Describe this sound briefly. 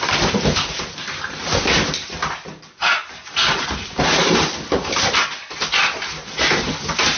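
French bulldog ripping and chewing a cardboard box: repeated, irregular tearing and crumpling of cardboard, mixed with the dog's own vocal noises.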